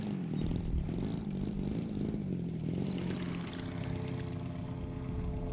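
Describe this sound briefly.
Engine of an RC tow plane running.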